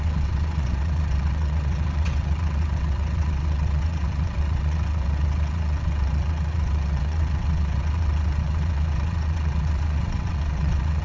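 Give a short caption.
Car engine idling, a steady low hum that does not change.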